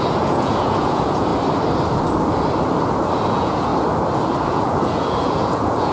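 Steam locomotive, an LMS Black Five 4-6-0, working a passenger train from some distance off, a steady rumbling hiss with its cylinder drain cocks open.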